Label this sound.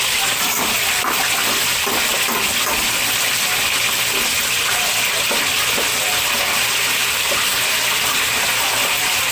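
frying pan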